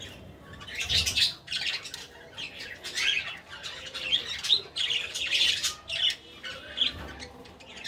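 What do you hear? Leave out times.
Fischer's lovebirds chattering: a continuous run of high, sharp chirps and squawks, with a few louder shrieks now and then.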